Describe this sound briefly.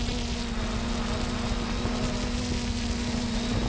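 3DR Solo quadcopter's electric motors and propellers buzzing in flight, a steady hum heard up close from the drone itself, with wind rushing over the microphone.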